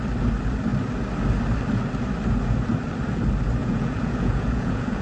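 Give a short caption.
Heavy rain falling on a car's roof and windshield, heard from inside the cabin: a steady, dense rushing noise, heaviest in the low end.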